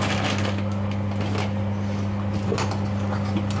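Corn kernels being tipped from a packet into a saucepan, giving scattered light clicks and one sharper knock near three seconds in, over a steady low hum.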